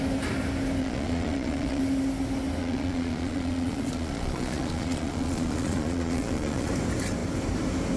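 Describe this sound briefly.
Steady hum and drone of a crab-processing line's machinery, with a constant tone over a wash of machine noise.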